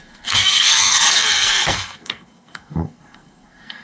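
A small electric power-tool motor whirs for about a second and a half, its pitch rising and then falling as it spins up and winds down, ending with a click.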